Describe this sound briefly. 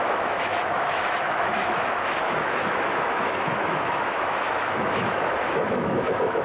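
Steady rushing of wind through forest trees, loud and unbroken, with a few short, faint high calls that rise above it now and then.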